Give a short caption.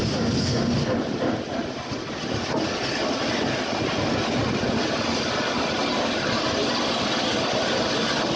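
A train standing at a station platform: loud, rough running noise with a hiss and a steady hum.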